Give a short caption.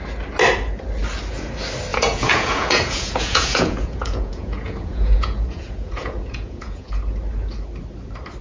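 Screwdriver clicking and tapping against screws and the plastic cover of a sewing machine as the cover is screwed on.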